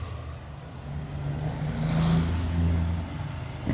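A semi truck's diesel engine rumbles as the tractor drives slowly past, getting louder through the middle. A sudden, louder noise cuts in near the end.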